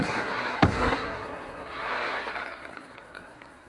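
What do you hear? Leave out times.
Fireworks going off.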